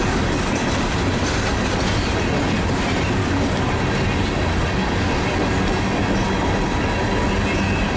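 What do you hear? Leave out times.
Empty steel coal hopper cars of a freight train rolling past at track side: a steady, unbroken rumble and clatter of wheels on the rails.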